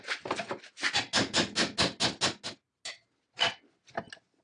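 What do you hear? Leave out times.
Small steel parts clinking and tapping against the jaws of a steel bench vise.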